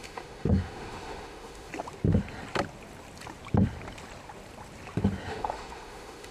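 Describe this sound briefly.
Canoe paddle strokes.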